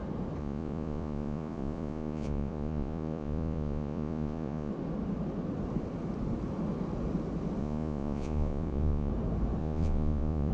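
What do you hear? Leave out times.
Steady city street noise, a constant traffic rumble.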